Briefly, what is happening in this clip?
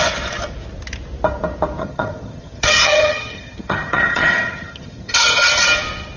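A steel brick trowel scraping mortar and clinking against bricks in a run of short scrapes, some with a metallic ring.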